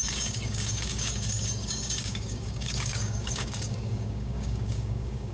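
Small hanging Christmas ornaments being handled, clinking and lightly jingling against each other and their display hooks in quick, irregular clicks, thinning out near the end. A steady low hum runs underneath.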